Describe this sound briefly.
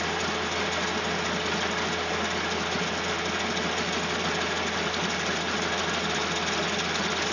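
Baumalight 1P24 tractor PTO-driven stump grinder running steadily, its toothed cutter wheel chewing down into a tree stump, with the tractor engine working under load.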